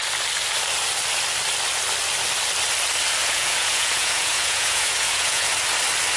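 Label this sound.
frying food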